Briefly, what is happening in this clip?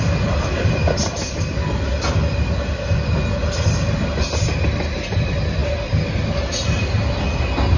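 Loaded covered hopper cars of a long freight train rolling past, a steady heavy rumble of wheels on rail with irregular clacks and a continuous high wheel squeal.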